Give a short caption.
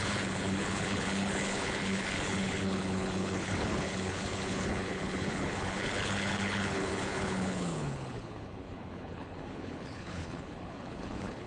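A radio-controlled model airplane's motor and propeller, heard from a camera on board, with wind rushing past.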